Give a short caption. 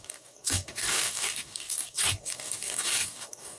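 Glossy slime worked by hand, stretched, folded and pressed flat: a string of short sticky crackles and pops as air pockets break.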